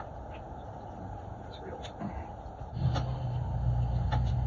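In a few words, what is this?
vehicle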